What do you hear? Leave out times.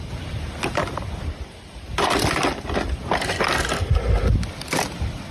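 Hard plastic toy guns and their plastic blister packaging being handled and laid on a pile.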